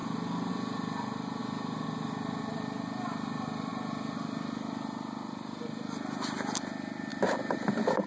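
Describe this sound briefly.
Small engine running steadily.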